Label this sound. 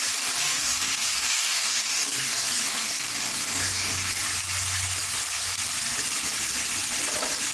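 frying food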